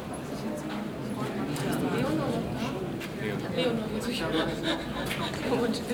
Inside the cellar of the Abraham building at the museums island hombroich. The sound of video installations under the title. Abandoned City presented by the Julia Stoschek collection here during the Quadrifinale plus voices of the visitors.
soundmap d - social ambiences, topographic field recordings and art spaces
Neuss, Germany, 9 August, 16:50